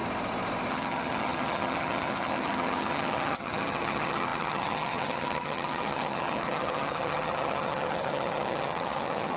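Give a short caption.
John Deere four-wheel-drive tractor's diesel engine running steadily close by, a loud, even hum.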